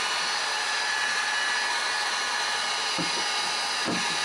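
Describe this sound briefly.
Electric heat gun running on its low setting, a steady whir of fan and rushing air with faint whining tones, softening a dented plastic ATV fender.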